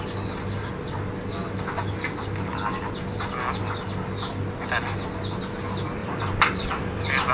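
Scattered small bird chirps over a steady, evenly pulsing low hum.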